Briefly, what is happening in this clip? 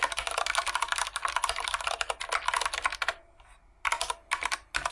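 Mistel Barocco MD770 split mechanical keyboard with Cherry MX Brown tactile switches being typed on, a fast, dense run of key clacks.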